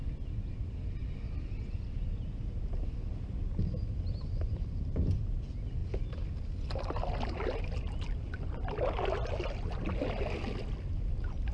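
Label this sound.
kayak paddle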